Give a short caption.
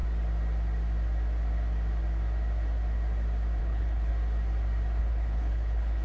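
Steady deep organ drone with several held tones above it, blended with a low rumble from a field recording.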